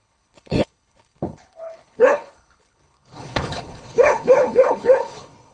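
An animal calling in short repeated calls, some in quick runs of about three a second.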